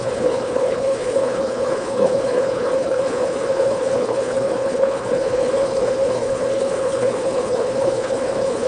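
Steady machine hum with an even hiss under it, holding one pitch with no change.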